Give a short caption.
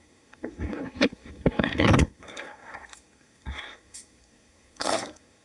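Handling clatter: a string of knocks, clicks and scrapes.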